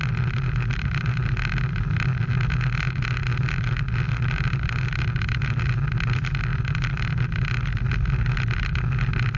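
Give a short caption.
Steady wind rumble and road noise on a bicycle-mounted action camera riding at speed, unbroken throughout.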